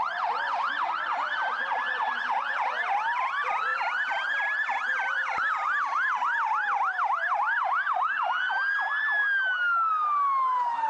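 Two sirens sounding together: one slow wail rising and falling over several seconds, and a fast yelping warble of about four cycles a second over it. The fast yelp stops about eight seconds in, and the slow wail goes on alone.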